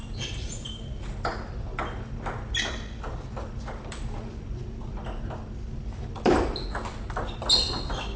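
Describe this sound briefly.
Table tennis rallies: the celluloid ball clicking off the bats and the table in quick runs of hits.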